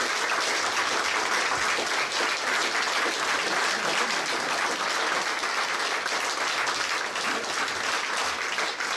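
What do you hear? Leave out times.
Audience applauding: many hands clapping in a dense, steady wash of applause.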